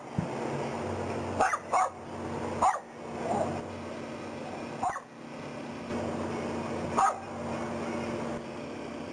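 A dog barking in short, sharp single barks, about seven of them at irregular intervals, over a steady low background hum.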